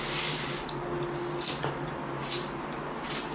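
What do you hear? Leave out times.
A person eating instant ramen noodles.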